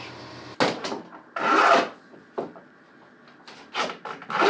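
Several short scraping and rubbing strokes of hand tools on a white oak panel, the loudest about two seconds in and just before the end.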